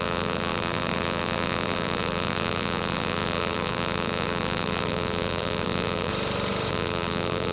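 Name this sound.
leaf blower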